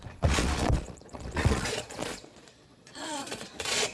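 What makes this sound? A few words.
thumps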